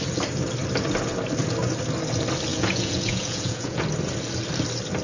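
Kitchen sink sprayer hissing steadily as its spray hits a cast-iron barber chair part, rinsing off naval jelly rust remover; a few faint ticks come through the spray.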